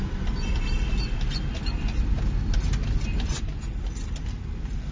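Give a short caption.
Steady engine and road rumble heard from inside a car driving in city traffic.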